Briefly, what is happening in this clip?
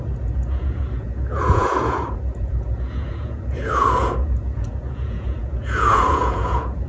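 A man breathing heavily.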